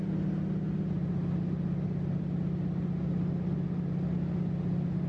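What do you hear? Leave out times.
De Havilland Beaver floatplane's engine and propeller droning steadily in flight, heard from inside the cabin.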